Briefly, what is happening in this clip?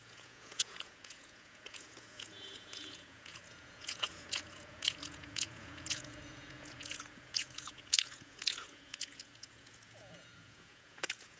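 A person biting and chewing egg-coated fried toast dipped in chicken curry.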